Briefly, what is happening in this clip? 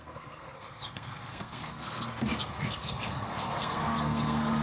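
Small birds chirping in the background.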